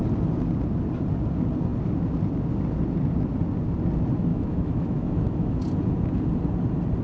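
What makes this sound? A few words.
airliner engine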